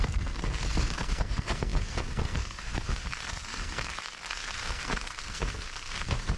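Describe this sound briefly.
Rain hitting the fabric of a bothy bag emergency shelter: many sharp taps over a steady hiss.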